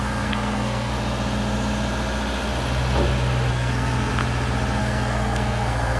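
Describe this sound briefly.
JLG 80-foot boom lift's engine running steadily at a constant speed, a low even hum, likely working the hydraulics as the boom is raised.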